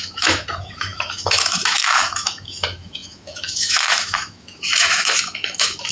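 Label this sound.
paper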